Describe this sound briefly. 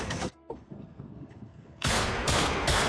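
Rapid gunfire.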